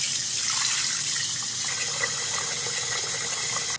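Tap water running steadily into a sink while a face is rinsed with splashed handfuls of water. The running water cuts off suddenly at the very end.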